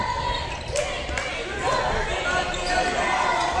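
Basketball bouncing a few times on a hardwood gym floor, with players and spectators calling out in the large gym.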